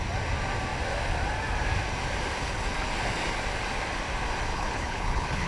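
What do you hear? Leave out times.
Steady rush of river rapids around a paddled raft, with wind buffeting the microphone.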